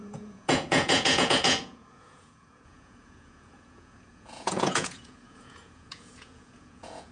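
Hammer tapping quickly on a stainless steel strap against the back of a vise, about eight sharp metallic strikes in a run of a second, flattening a high spot by the rivet. A shorter clatter of metal follows a few seconds later.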